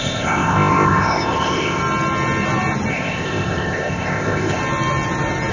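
A vehicle horn held down as one steady note from about half a second in, over the hubbub of a street crowd.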